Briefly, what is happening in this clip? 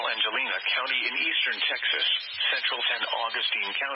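Emergency Alert System broadcast over a weather radio stream: a run of short screeching SAME data bursts of the alert header.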